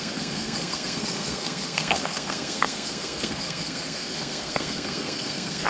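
A steady, high-pitched chorus of insects with a fine, rapid pulsing, over a soft even hiss. A few faint clicks are scattered through it, with two sharper ticks near the end.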